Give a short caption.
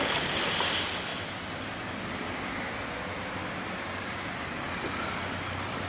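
Long-reach demolition excavator at work: its diesel engine running steadily under the hiss and rumble of concrete being crushed and rubble falling, with a car passing close by.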